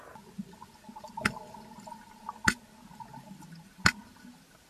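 Cowtail stingray clicking underwater: three sharp clicks a little over a second apart, over faint water noise. The clicks come from the spiracles on top of the head, a response to a perceived threat.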